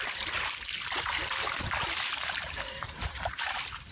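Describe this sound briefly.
Feet wading through shallow muddy floodwater and wet grass.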